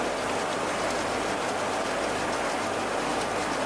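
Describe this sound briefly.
Grain augers, among them a yellow J208-36, running under load as they carry grain from a truck's hopper up into silos: a steady, dense mechanical rattle with the hiss of moving grain.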